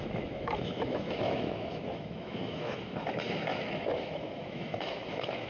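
Hockey skates scraping and carving on rink ice in a steady rush, with a few sharp clacks on the ice scattered through.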